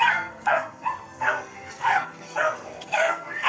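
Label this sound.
dog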